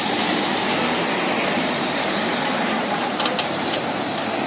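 City street traffic: cars passing close by over a steady wash of traffic and crowd noise, with a few short sharp clicks about three and a half seconds in.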